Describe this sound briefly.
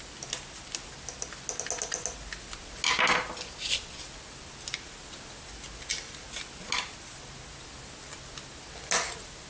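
Hard plastic clicks and taps as an opened Coleco controller's circuit board and plastic shell are handled and pressed together, with a small screwdriver working on them. The clicks are scattered.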